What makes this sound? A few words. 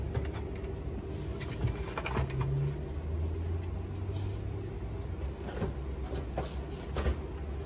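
printer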